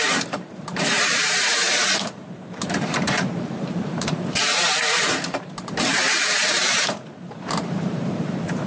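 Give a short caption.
Carriage of a Brother KH710 push-button knitting machine pushed back and forth across the needle bed while knitting a test swatch after servicing.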